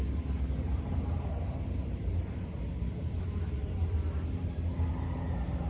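Honeybee buzzing in flight close by, a steady hum that fades for a few seconds and comes back strongly about four and a half seconds in, over a low rumble.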